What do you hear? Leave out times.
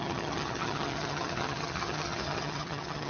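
British Rail Class 50 diesel locomotive 50049 working under power as it pulls away with its coaches, its English Electric V16 engine running loudly. Over it a high whine rises steadily in pitch, the sound behind the class's 'Hoover' nickname.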